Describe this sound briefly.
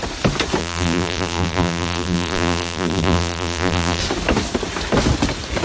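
Footsteps of people walking along a stone path and down stone steps: an irregular run of scuffs and knocks.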